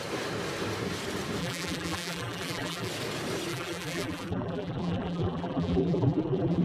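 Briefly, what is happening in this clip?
Automatic car wash heard from inside the car.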